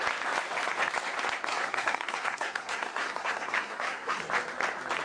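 An audience applauding, many hands clapping at once, the clapping thinning out near the end.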